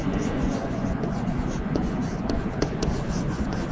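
Chalk writing on a chalkboard: short scratching strokes and a few sharp ticks as the letters go down, over a steady low background hum.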